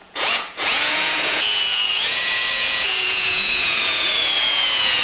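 Cordless drill-driver with a thin wood bit pre-drilling green hazel wood. The motor whine spins up about half a second in, runs for nearly five seconds with its pitch shifting as trigger and load change, then cuts off.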